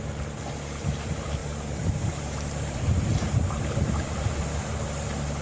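Wind buffeting the microphone on an open tidal flat, a gusty low rumble with a faint steady low drone underneath.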